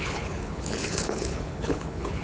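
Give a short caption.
A person chewing a crispy fried green chilli pakora (gram-flour batter fritter) with ketchup, with quiet, irregular crunches and mouth clicks.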